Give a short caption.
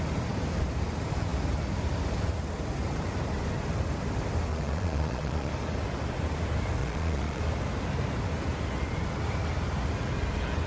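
A long column of police motorcycles riding slowly past, their engines making a steady low rumble.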